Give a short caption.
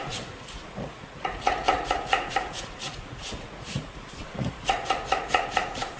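Kitchen knife slicing a red onion on a wooden chopping board.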